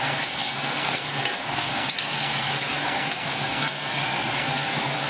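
Metal spoon stirring in a stainless steel pot of boiling tomato soup, knocking and clinking against the pot again and again, over a steady low hum.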